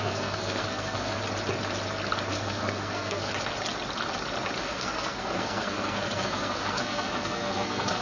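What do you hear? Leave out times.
Ground walnuts poured from a bowl into a saucepan of simmering chicken stew, a soft steady pouring and bubbling with faint small ticks.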